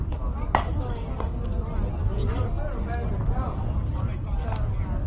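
A softball pitch pops once, sharply, into the catcher's leather mitt a little over half a second in. Indistinct voices of players and spectators chatter throughout.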